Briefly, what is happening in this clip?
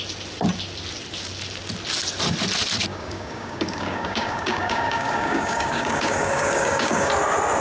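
Horror-film soundtrack.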